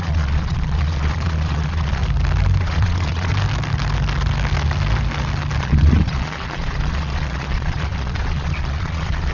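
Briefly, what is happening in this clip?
Steady low hum of an engine idling, with a rumbling, buffeting low end.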